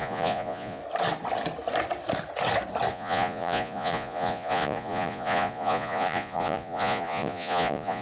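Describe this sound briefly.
Traditional madani, a wooden churning stick spun back and forth by a rope in a pot of curd, knocking and clattering in a quick, even rhythm as the curd is churned for butter to make ghee.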